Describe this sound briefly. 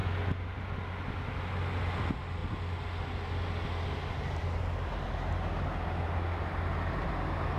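Diesel freight locomotive engine rumbling low and steady as the train approaches, mixed with passing road traffic.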